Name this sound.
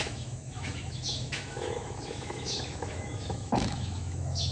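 bird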